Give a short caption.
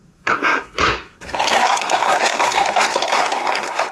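Small parts and tools of an RC buggy being handled during disassembly: irregular clicks and knocks.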